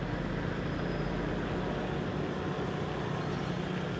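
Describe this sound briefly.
Motor scooter riding in city traffic: its engine running steadily, with road and traffic noise around it, behind a city bus.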